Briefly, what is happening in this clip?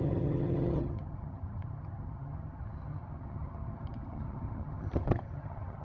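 Yamaha R6 inline-four engine idling steadily.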